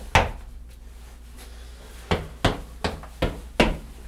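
Knocking on a door: two sharp knocks, then a run of five evenly spaced knocks a couple of seconds later.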